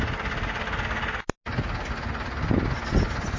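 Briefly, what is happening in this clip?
Tractor engine running steadily as it pulls a three-row garlic planter, with a few low knocks and occasional sharp clicks from the working machinery.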